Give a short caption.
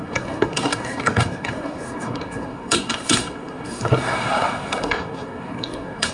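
Irregular clicking and tapping of hard plastic as hands handle a plastic Lightning McQueen bubble RC toy car and fit a plastic bubble-solution bottle into its rear, with a few short rustles.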